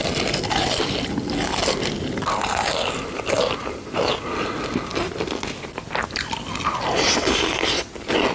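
Close-miked eating sounds: someone biting and chewing crunchy food, a run of irregular crunches.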